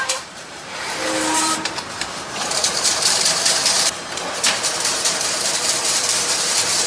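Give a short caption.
Automatic chain link fence weaving machine running: a steady, loud mechanical hiss and clatter.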